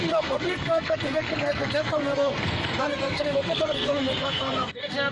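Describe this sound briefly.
A man speaking in Telugu, with traffic noise behind.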